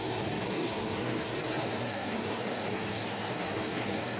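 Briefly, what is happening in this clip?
Rushing floodwater of an overflowing spring-fed stream.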